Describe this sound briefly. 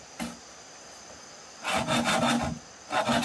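A hand tool worked back and forth on bamboo in rapid rasping strokes. It comes in about six bursts.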